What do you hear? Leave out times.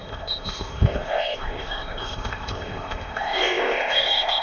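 Players and spectators shouting and calling out on a football field, overlapping voices without clear words.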